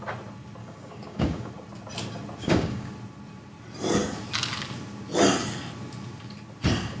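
About six dull, heavy thuds, roughly one every second and a half, over a low steady hum.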